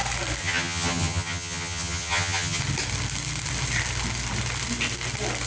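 Bottled butter (manteiga de garrafa) and garlic sizzling in a nonstick frying pan on a gas burner: a steady frying hiss with scattered small crackles.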